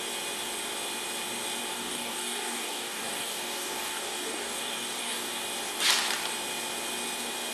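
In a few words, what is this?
electrical hum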